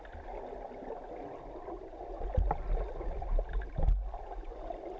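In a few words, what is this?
water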